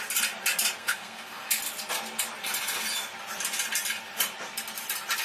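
Short screws being turned by hand into the stainless steel frame of a wok range, with a dense, irregular run of small metallic clicks, clinks and scrapes.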